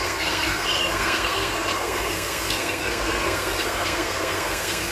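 Handheld hair dryer blowing steadily as it dries a head of natural hair: a constant rush of air with a low hum underneath.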